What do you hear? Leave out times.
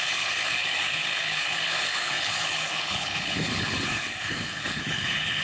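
Twin turboprop engines of a de Havilland Canada Dash 8 airliner running as it taxis: a steady, high turbine whine over propeller drone.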